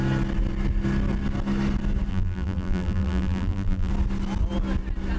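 Engine of a small open tour boat running steadily while under way, with wind and water rushing past.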